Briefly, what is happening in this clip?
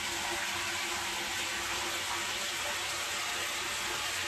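Steady rush of mains water pouring from an inlet pipe into a closed water tank, heard from inside the tank as it fills.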